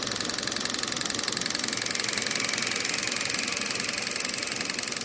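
Milling machine spindle driving an offset boring head through a bore in an aluminium arm: a loud, steady cutting noise with a fast, even rhythm. Near the end it drops suddenly to the quieter sound of the spindle running without cutting.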